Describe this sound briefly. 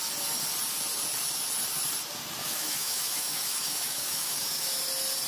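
Angle grinder running with a steel knife blank, cut from an old saw blade, held against its spinning disc: a steady grinding hiss over the motor's whine.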